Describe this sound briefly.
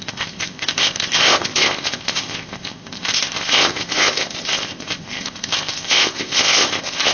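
Prizm football card packs being opened and handled.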